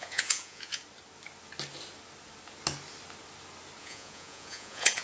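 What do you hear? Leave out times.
Light clicks, taps and rattles of hard plastic craft supplies being handled on a desk: a clear acrylic stamp block and a plastic case picked up and set down.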